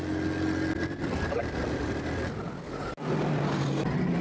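Motorcycle engine running steadily while riding, with wind and road noise. About three seconds in the sound breaks off for an instant and comes back with a different, steadier engine note.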